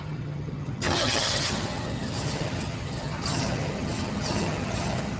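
1969 Pontiac GTO Judge's V8 idling with a steady low rumble, growing louder from about half a second in as the car is eased back under power.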